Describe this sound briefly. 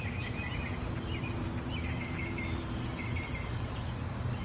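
Songbirds chirping in short, rapid trilled phrases, again and again, over a steady low background rumble.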